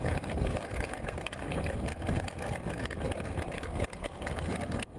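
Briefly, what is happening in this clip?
Mountain bike riding down dry dirt singletrack, heard from a camera mounted on the bike: wind rushing over the microphone and tyres rolling on dirt and gravel, with frequent knocks and rattles from the bike over bumps.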